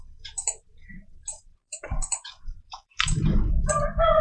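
Computer mouse buttons clicking, scattered single clicks. Near the end a low rumble comes in, then a steady held tone.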